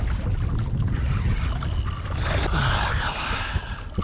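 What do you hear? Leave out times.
Wind buffeting an action-camera microphone on open ocean, with water washing along a kayak hull.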